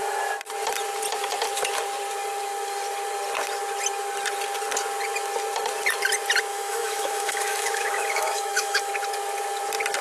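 Small clicks, taps and scratches of hands working with wires, a soldering iron and a utility knife on a small amplifier board, scattered irregularly over a steady faint hum.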